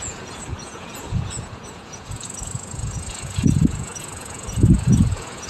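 Outdoor shoreline ambience: irregular low rumbling thumps, mostly in the second half, over a steady hiss and faint high chirping of insects.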